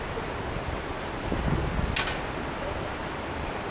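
Steady outdoor background hiss with a faint low rumble, and one sharp click about two seconds in.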